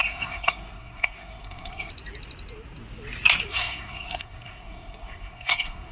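Sharp snips of a hand pruning tool cutting lemon-tree branches: four separate clicks, the loudest about three and a half seconds in.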